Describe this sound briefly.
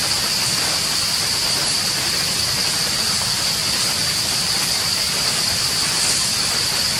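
Steady insect chorus: a continuous high-pitched drone over an even hiss.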